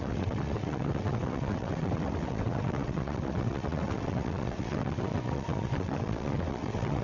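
Wind buffeting the microphone over the steady rumble of a passenger train running at speed, heard from on board the train.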